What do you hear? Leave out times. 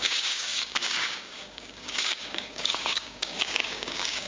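Thin disposable plastic gloves crinkling and rustling in irregular bursts as the hands gather and squeeze soft semolina dough scraps into a ball.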